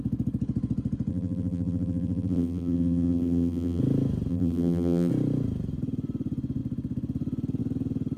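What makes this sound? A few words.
scooter exhaust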